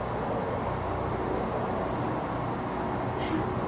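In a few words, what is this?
cricket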